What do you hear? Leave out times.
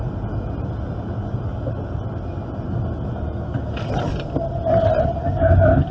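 Two or more emergency-vehicle sirens wail at once, their pitches sweeping up and down and overlapping, over a low steady vehicle rumble.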